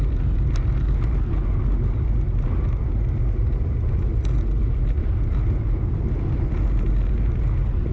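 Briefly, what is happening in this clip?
Wind buffeting the microphone of a camera on a moving bike, a steady low rumble, with a few brief clicks or rattles scattered through it.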